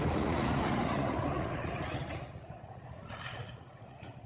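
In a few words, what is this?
train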